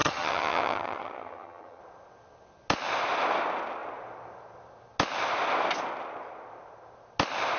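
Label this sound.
pistol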